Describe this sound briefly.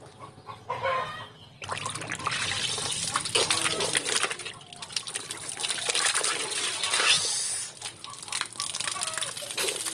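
Water jet from a 12-volt DC submersible hydroponic pump splashing and pattering down into a bucket of water.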